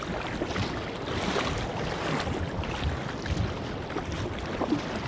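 Double-bladed kayak paddle pulling through seawater in alternating strokes, each stroke splashing, over water washing along the hull of a sit-on-top fishing kayak and wind on the microphone.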